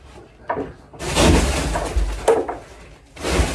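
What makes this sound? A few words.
sliding door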